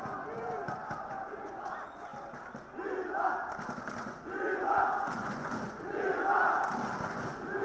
Serra Dourada, Jogo do Vila Nova F.C.
Jogo do Vila Nova serie B
Goiânia - Goiás, Brazil, August 2009